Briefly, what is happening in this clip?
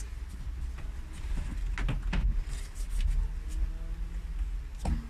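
Door of an Isotherm Cruise 49-litre 12-volt compressor fridge being shut and opened again.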